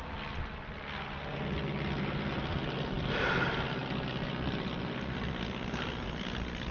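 A flight of propeller planes droning overhead: a steady, low engine drone that grows louder about a second in and holds.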